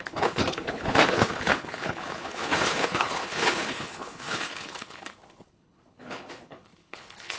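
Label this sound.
paper bag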